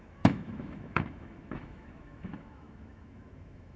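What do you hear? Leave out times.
Aerial fireworks shells bursting in a string of sharp bangs.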